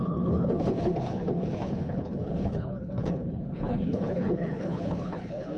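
Alpengeist inverted roller coaster train rolling along the track with a steady low rumble that slowly eases as the ride ends, while riders chatter and call out.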